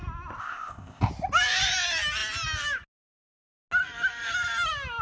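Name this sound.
crying voice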